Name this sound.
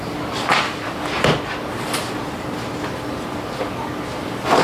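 kitchen clatter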